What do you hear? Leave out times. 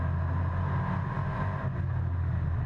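A stock-car-style race truck's engine at racing speed, heard from inside the cab.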